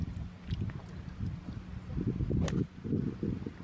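A golf club striking a practice ball once on a driving range: a single sharp crack about two-thirds of the way in. Wind rumbles on the microphone throughout.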